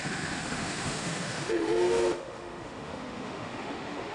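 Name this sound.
steam train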